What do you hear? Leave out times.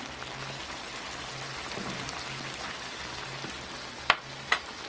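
Meat and tomato stew sizzling steadily in a non-stick frying pan.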